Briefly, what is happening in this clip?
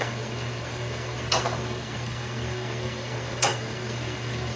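Cutlery clicking and clinking on plates during a meal: a few light taps and two sharper clinks.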